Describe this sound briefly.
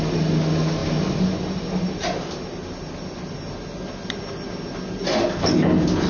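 KONE Monospace traction elevator car travelling upward with a steady low motor hum.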